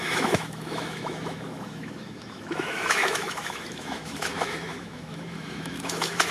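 Someone wading through shallow swamp water in boots: irregular sloshing and splashing of the steps, over a steady low hum.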